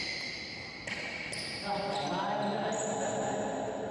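Court shoes squeaking on an indoor badminton court during a doubles rally: several short, high-pitched squeals that start and stop abruptly. There is a sharp hit about two seconds in, and just after it a player's voice calls out for about a second.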